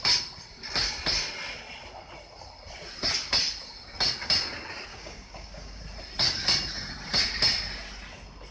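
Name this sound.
freight train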